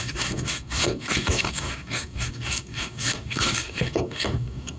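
A tarot deck being shuffled by hand: soft card rustles and riffles with a few sharper snaps as the cards slap together.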